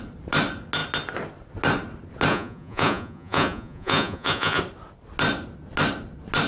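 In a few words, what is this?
hammer on anvil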